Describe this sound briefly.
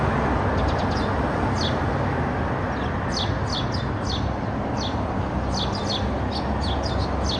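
Eurasian tree sparrows chirping.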